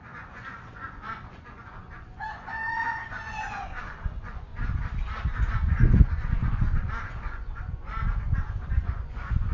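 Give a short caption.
A flock of ducks quacking and chattering.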